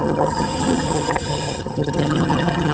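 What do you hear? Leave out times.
Scuba diver breathing through a regulator underwater.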